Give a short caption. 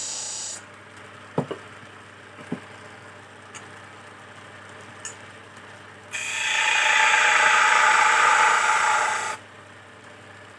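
Electric wood lathe running with a steady hum as a teak chess-piece blank spins.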